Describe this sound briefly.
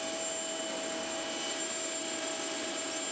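Turbine of a parked aircraft running steadily: a loud, even rush of noise with several fixed high whining tones over it.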